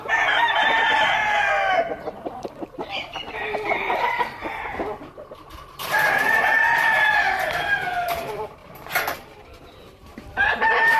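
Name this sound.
rooster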